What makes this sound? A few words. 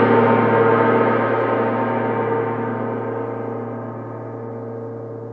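gong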